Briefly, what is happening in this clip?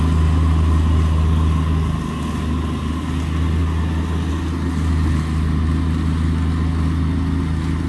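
Amazone Profihopper 4WDi ride-on mower running steadily as it picks up frozen leaves: a low engine drone under the rushing hiss of air and leaves through its collector.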